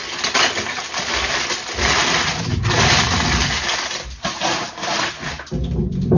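Paper bread bag crinkling and rustling in the hands as the leftover bread is wrapped up in it.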